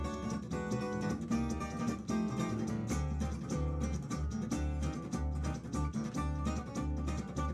Konzert auf engstem Raum in der "Viertelbar" (nomen est omen): Joscho Stephan und Band. Besetzung: Gitarre, Rhythmusgitarre, Kontrabass. Ist Joscho Stephan der reinkarnierte Django Reinhardt? Das Stück heißt "Stomp". Leider nur das iPhone als Aufnahmegerät dabei gehabt ...